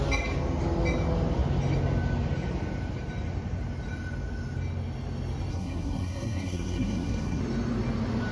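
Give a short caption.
Amtrak passenger train arriving at a station.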